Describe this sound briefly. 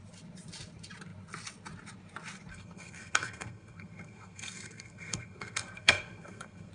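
Scissors snipping open a pack of chopped tomatoes with chili amid scattered kitchen handling clicks and knocks, a few of them sharper.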